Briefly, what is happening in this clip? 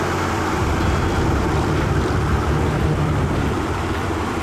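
Speedboat's outboard engine running at speed, with the rush of its wake on the water.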